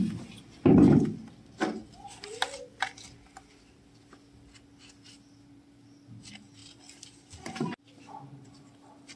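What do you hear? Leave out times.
Handling noises as a lighter's housing is put back together: a run of knocks, clicks and taps as the parts are fitted and set down on a hard table.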